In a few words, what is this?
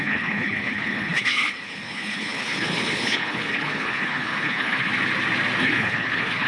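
truck engine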